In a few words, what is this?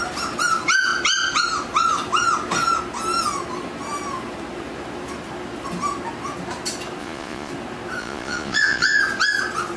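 puppies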